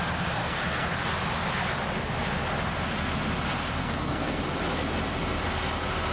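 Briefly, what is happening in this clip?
Jet airliner noise on an airport apron: a steady whine of several fixed tones.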